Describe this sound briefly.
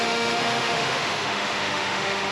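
Diesel engine of heavy working machinery running steadily.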